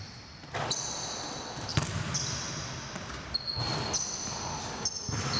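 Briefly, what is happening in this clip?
A basketball bouncing on a hardwood gym floor, with many short, high-pitched sneaker squeaks as players cut and stop.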